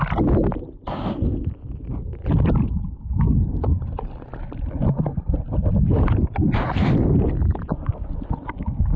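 Surf sloshing and splashing around a waterproof camera held at the water's surface, in irregular surges, with stretches where the camera dips underwater and the water rushes and gurgles around it.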